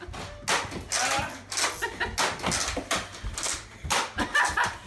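A scattered run of sharp knocks, clacks and thumps from rough play-fighting with toy foam-dart blasters, about a dozen at uneven spacing, with brief children's voices between them.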